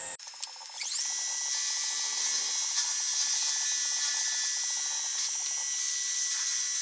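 Manual milling machine's spindle speeding up with a rising whine about half a second in, then running steadily with a high-pitched whine as a quarter-inch end mill cuts a slot through steel connecting-rod stock.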